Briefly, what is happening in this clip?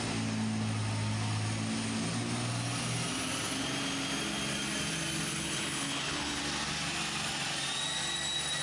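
Two diesel pulling tractors, one after the other, running hard under sled load. The first engine runs with a very high turbo whistle that climbs.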